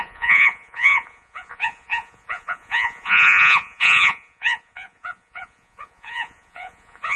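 A run of short animal calls, a couple or more a second, each rising and falling in pitch, with two louder, harsher calls near the middle.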